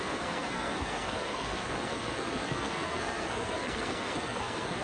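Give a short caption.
Shallow forest stream rushing over stones, a steady noise of running water, broken by a few sharp clicks and knocks now and then.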